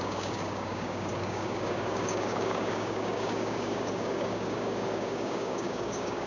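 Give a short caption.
Pickup trucks and four-wheel-drive vehicles driving over desert gravel: a steady engine hum and tyre noise.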